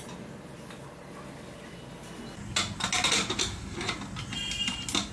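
Metal clatter of an aluminium pressure cooker's lid being fitted and handled on the gas stove: a quick run of clanks and clicks about two and a half seconds in, then a few lighter clicks and a short metallic ring.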